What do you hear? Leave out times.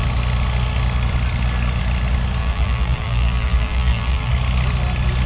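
Antique farm tractor's engine pulling a weight-transfer sled under load, a steady, even low drone.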